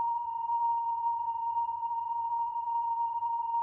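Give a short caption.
Steady 1 kHz line-up test tone played with colour bars at the head of a videotape, the reference signal for setting audio levels.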